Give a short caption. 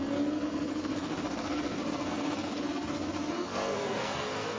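Drag-racing car engine revving at the starting line, its pitch sweeping up and down.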